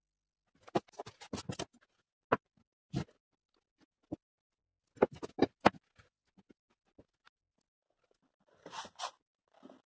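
Hands handling a knife blank and a glue-coated handle wrap on a wooden workbench: scattered light clicks and taps with silence between, and a brief rustle about eight and a half seconds in.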